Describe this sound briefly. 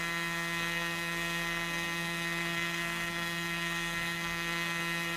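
Airstar Mongoose RC helicopter in flight, heard from a camera mounted on its nose: a loud, steady drone of the motor and rotors with a high whine, holding one even pitch throughout.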